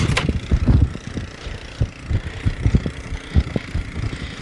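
An ATV engine running as it tows a roping dummy, mixed with irregular low thumps from a loping horse's hooves in arena dirt. A short rush of noise comes right at the start.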